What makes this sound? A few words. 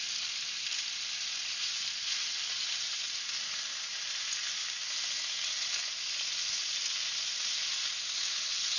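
frying meat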